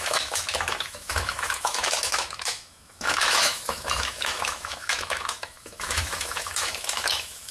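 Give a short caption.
Steamed mussel shells clattering against each other and the stainless steel pan as they are stirred with a wooden stick, in spurts with short pauses.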